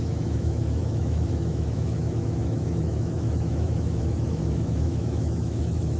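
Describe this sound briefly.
Steady, loud paint-booth air noise: fans running with a constant low hum under an even airy hiss.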